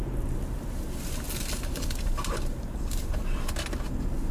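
Steady low rumble of a car's engine and cabin, with a few faint clicks.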